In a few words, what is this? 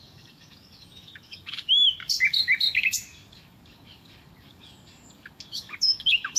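songbird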